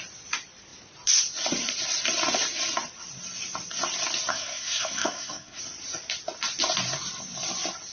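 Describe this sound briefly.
A cloth nappy wrap rustling as it is handled and folded, with a few sharp clicks of its snap fasteners (poppers) as it is set to the smallest size.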